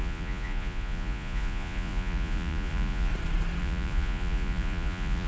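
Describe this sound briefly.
Cabin noise inside a moving bus: a steady low engine and road rumble, with brief faint high squeaks now and then.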